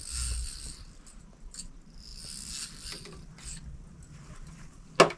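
Household electric sewing machine being worked in short spurts, with mechanical clicks and rattles and the rustle of cloth fed through it; one sharp click near the end is the loudest sound.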